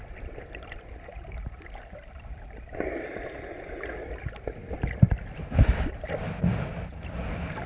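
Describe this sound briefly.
Underwater sound picked up by a chest-mounted GoPro in its housing.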